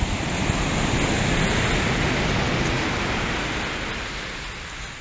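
Surf on a beach: a wave breaks and washes in, the rush swelling to a peak about one and a half seconds in and then fading. The swell is heavier than usual, raised by a distant typhoon at high tide.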